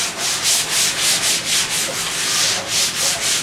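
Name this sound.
chalkboard eraser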